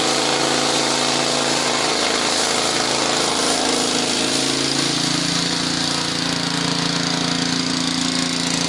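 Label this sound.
garden tractor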